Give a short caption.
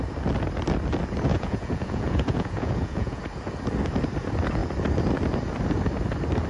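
Steam-hauled passenger train, locomotive 3801, running at speed, heard from onboard: a steady, heavy rush of wind over the microphone with the low rumble of the carriage and frequent short clicks and rattles from the running gear on the track.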